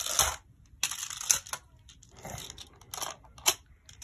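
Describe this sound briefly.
Plastic magnetic building tiles being handled.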